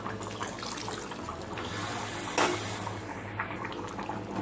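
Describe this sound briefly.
Coconut milk being poured from a glass into a pressure-cooker pan of sautéed rice, a steady quiet pouring and splashing.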